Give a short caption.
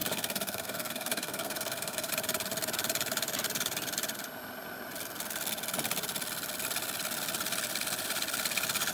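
A turning tool cutting into a glued-up wooden disc spinning on a wood lathe.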